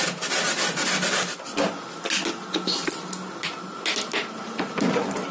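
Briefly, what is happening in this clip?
A carrot being grated on a stainless steel box grater: quick rasping strokes in three runs, with short pauses between them.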